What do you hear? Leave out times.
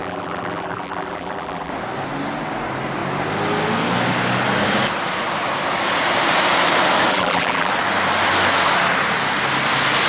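Road traffic on a rain-wet road: a steady hiss of tyres on wet asphalt.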